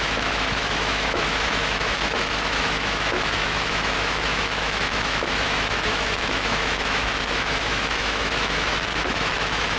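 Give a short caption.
Steady hiss with scattered irregular crackles and clicks over a faint low hum: the surface noise of an old film's worn soundtrack.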